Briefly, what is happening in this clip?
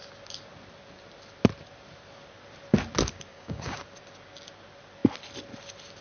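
Handling noise from hands moving small objects close to the microphone: a handful of separate light clicks and knocks.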